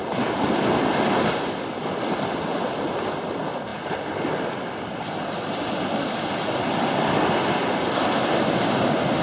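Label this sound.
ocean waves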